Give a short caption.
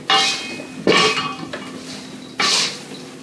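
Salad tongs tossing buttered, salted popcorn in a large metal bowl: about five separate scraping clinks against the bowl, some with a brief metallic ring.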